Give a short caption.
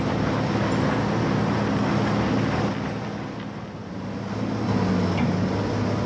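Amphibious excavator's diesel engine running steadily under load, heard from the operator's cab.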